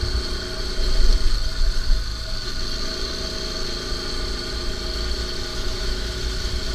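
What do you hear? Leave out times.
Motorcycle engine running under way, heard from the bike itself, with a steady low wind rumble on the microphone. The engine note shifts and drops back several times as the throttle is eased and reopened.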